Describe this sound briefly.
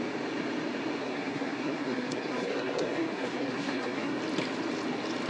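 Clicks and knocks as an air fryer's basket is put in and the fryer is set.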